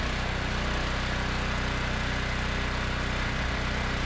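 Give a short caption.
Loncin G420 single-cylinder petrol engine running steadily, driving a belt-driven pressure washer pump, with the hiss of the high-pressure water spray over it.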